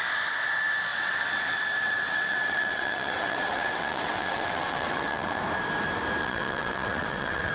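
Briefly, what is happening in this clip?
De Havilland Venom's Ghost turbojet whining.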